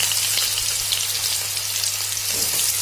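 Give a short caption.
Sliced onions sizzling as they fry in hot oil and ghee with whole spices in an aluminium pressure cooker.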